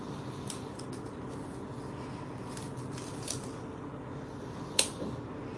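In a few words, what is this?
scissors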